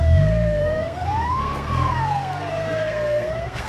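Police car siren wailing, its pitch sliding slowly up and down about once every two and a half seconds. It is a faulty siren that won't switch off and goes on as soon as the car is started.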